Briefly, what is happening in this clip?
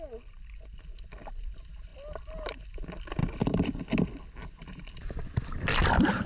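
Sea water sloshing and splashing around an action camera held at the waterline.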